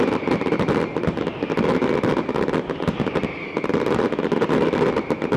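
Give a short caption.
Large aerial fireworks display: a dense, unbroken barrage of shells bursting overhead, rapid overlapping bangs and crackle.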